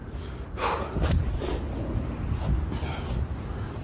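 A man breathing hard: a series of sharp, noisy breaths in and out, most of them in the first two seconds and a few more near the end. He is out of breath from running laps.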